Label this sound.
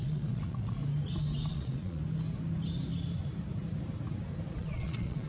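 traffic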